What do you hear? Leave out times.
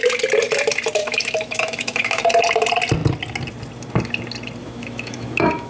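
Thick blended ginger and water pouring from a glass blender jar into a glass pitcher, gurgling and splashing with a tone that slowly rises as the pitcher fills.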